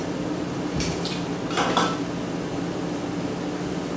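Spice containers handled over a food processor on a kitchen counter: a few short clinks and rattles, roughly a second apart, over a steady low hum.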